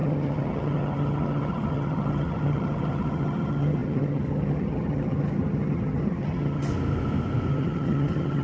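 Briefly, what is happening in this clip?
Semi truck heard from inside the cab while driving: a steady engine hum over tyre and road noise.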